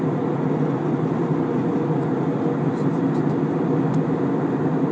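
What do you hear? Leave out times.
Steady roar of an Airbus airliner's engines and airflow heard inside the passenger cabin while the aircraft descends for landing.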